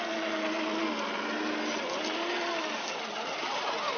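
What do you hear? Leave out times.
Electric scale RC crawler trucks driving through a muddy puddle. Their motors and gears whine, the pitch rising and falling with the throttle, and the sound grows louder as they come closer.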